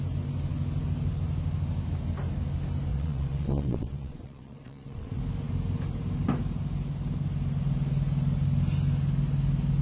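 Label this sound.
truck engine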